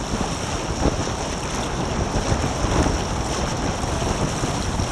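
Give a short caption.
Wind buffeting the microphone and water rushing past the hulls of a Taipan catamaran sailing at speed: a steady, dense rushing noise.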